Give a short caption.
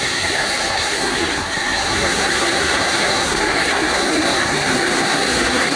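Snowboard sliding down a groomed run of frozen spring snow, a steady scraping hiss that swells louder a few times as the board turns.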